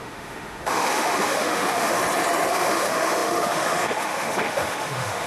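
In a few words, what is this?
gas torch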